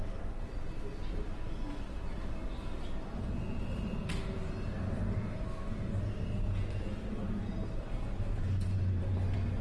Centre Pompidou, Paris. Paris-Delhi-Bombay...
A soundwalk around the Paris-Delhi-Bombay... exhibition. Part 2
Paris, France